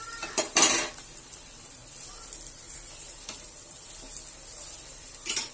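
Dosa sizzling steadily on a hot nonstick tawa while a steel spatula presses it flat to crisp it, with a few sharp metal clacks of the spatula and a spoon against the pan, loudest about half a second in and again just before the end.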